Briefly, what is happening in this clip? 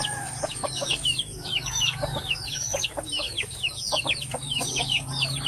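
Flock of chickens, laying hens, clucking and calling over a steady chorus of quick high chirps.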